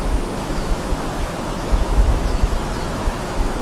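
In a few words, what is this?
wind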